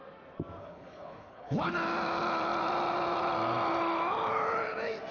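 A dart strikes the board with a sharp click about half a second in. Then the darts caller gives the long, drawn-out call of "One hundred and eighty!" for a maximum of three darts in the treble 20, holding one note for about three seconds and lifting it at the end, over crowd noise.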